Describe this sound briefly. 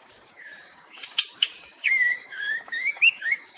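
White-rumped shama singing: bursts of varied, quickly sweeping whistled phrases, rising and falling in pitch.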